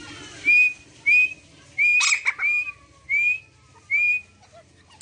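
Grey francolin calling: six short, shrill whistled notes, each hooking slightly upward, in an even series that stops a little past the middle. A sharp click falls on the third note.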